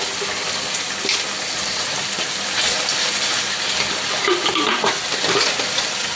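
Onion, garlic, tomato sauce and paprika sizzling steadily in olive oil in a frying pan. About two-thirds of the way through come a few light clicks and knocks as a glass jar is handled.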